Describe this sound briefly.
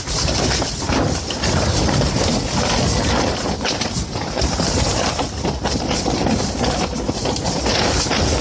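Strong wind buffeting a portable ice-fishing shelter: the fabric walls flap and snap irregularly over a steady rumble of wind on the microphone.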